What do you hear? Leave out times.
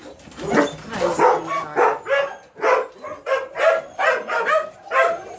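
Several kennelled dogs barking nonstop, their barks fast and overlapping.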